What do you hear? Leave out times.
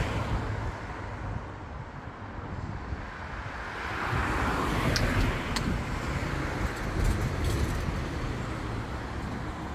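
Road traffic: cars driving past on the road alongside, a steady rumble of tyres and engines.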